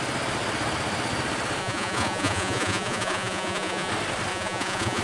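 Diesel engine of a Mitsubishi Fuso Canter light truck running steadily at low speed as it crawls over a railway crossing, laden with a crawler bulldozer, over the steady noise of other waiting traffic.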